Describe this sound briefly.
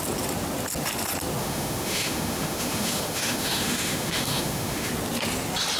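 Pet rat chewing and tugging at dry plant fibres, making faint, irregular crunching and crinkling clicks that come in scattered clusters.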